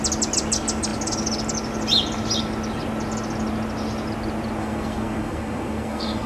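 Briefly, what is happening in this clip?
Federal Signal STL-10 siren's rotor in the last stage of its very long winddown, a low steady hum.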